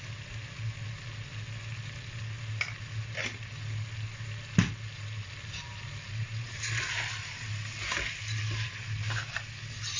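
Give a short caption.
A perforated metal spoon stirring and scraping prawns and vegetables in a metal pot as they sizzle, with a few sharp clinks of the spoon against the pot. A steady low hum runs underneath.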